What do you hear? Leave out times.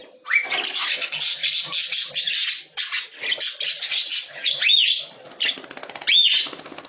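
Budgerigars chattering.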